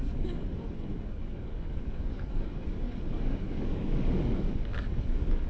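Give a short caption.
Wind buffeting a selfie-stick camera's microphone in flight: a loud, uneven low rumble that swells and dips, with scattered small clicks.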